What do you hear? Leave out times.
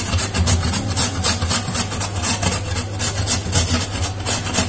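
A peeled raw potato grated by hand on a flat stainless-steel grater: a steady run of quick rasping strokes as it is rubbed up and down the blades.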